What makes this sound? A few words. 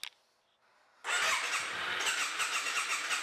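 motorcycle engine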